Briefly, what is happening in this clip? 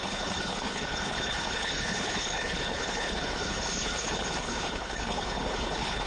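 Boeing CH-47F Chinook on the ground with its tandem rotors turning: a rapid, steady beat of the blades over the high, constant whine of its twin Honeywell T55 turboshaft engines.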